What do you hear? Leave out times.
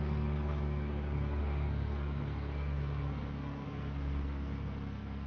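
A motor vehicle's engine running steadily, with a low even hum that gradually grows fainter, over a constant hiss of surf and wind.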